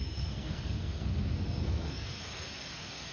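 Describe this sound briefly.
Jet engines of jet-powered drag cars running in a flame-out show: a loud, continuous roar with a steady high turbine whine.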